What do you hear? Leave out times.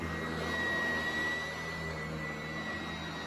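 Sanitaire S675 upright vacuum cleaner running on a rug. Its plastic-top motor makes a steady high whine over a low hum.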